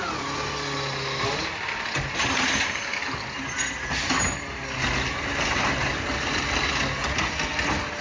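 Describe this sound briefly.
Peterbilt 520 garbage truck running while its ZR automated side-loader arm grabs, lifts and dumps a curbside cart.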